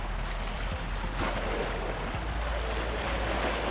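Small waves washing against the rocks of the shoreline, swelling and easing, with wind rumbling on the microphone.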